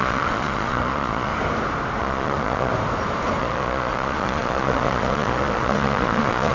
Williamsburg Bridge Path, New York, NY, USA - Williamsburg Bridge Path
Recorded at the Williamsburg Bridge Path.
Zoom H6
9 August